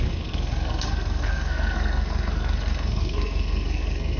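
Excavator's diesel engine dropping back to idle at the start, then idling with a steady low throb. A single sharp click comes about a second in.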